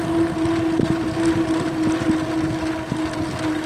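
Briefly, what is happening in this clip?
Aostirmotor S17 e-bike's electric hub motor whining steadily while riding, over a rushing noise.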